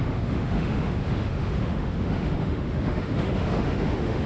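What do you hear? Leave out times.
Steady wind buffeting the microphone of a camera on a moving car, with tyre and road noise beneath it.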